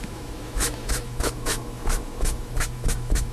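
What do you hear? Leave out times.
Cloth rubbing back and forth over a firearm's metal receiver, wiping excess paint from around its freshly colour-filled engraved markings.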